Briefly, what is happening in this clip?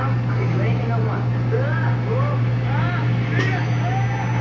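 Dialogue from a wall-mounted television heard across the room over a steady low hum.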